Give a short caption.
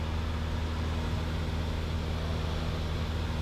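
Piper PA-28 Archer's engine and propeller droning steadily, heard inside the cockpit, with no change in pitch or power.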